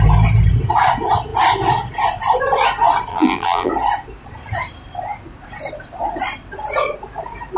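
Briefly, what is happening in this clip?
Wide flat bristle brush stroking a gesso coat onto a stretched canvas: a run of short, scratchy swishes, one after another.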